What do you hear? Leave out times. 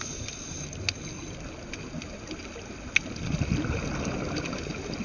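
Muffled underwater sound on a diving camera.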